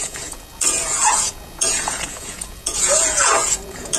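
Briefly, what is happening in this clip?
Flat metal spatula scraping and knocking irregularly against a metal kadai as a thick, simmering curry of taro and potatoes is stirred and broken up.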